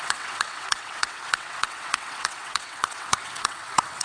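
One person's hand claps close to the microphone, steady and even at about three claps a second, stopping shortly before the end.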